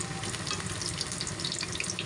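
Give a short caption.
Batter-coated kangkong leaves deep-frying in hot oil in a wok: a steady sizzle with many quick crackles and pops.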